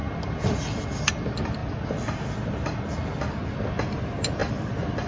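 Ceramic spoon clinking lightly against a porcelain bowl a handful of times, over a steady background noise.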